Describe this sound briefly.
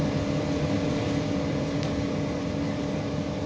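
Steady machinery hum heard inside a tower crane cab.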